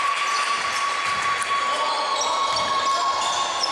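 Basketball game sounds on a hardwood court in a large hall: the ball bouncing and sneakers squeaking, with a steady single tone held until about three and a half seconds in.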